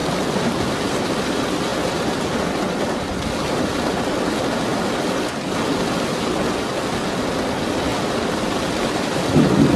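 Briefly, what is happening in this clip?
Steady rain falling, with rumbles of thunder.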